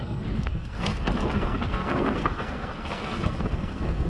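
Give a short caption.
Mountain bike riding over a dirt forest trail: tyres rolling on the dirt with frequent knocks and rattles from the bike over bumps, and wind buffeting the microphone.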